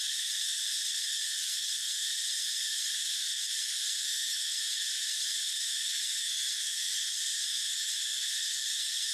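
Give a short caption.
Steady insect chorus: a continuous shrill drone that neither rises nor falls and has no breaks.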